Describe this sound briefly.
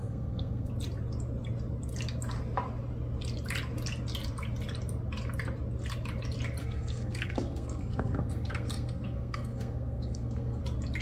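Blended ginger-and-lemon juice pouring and dripping from a small bowl into the wells of a plastic ice cube tray: an irregular patter of small drips and trickles over a steady low hum.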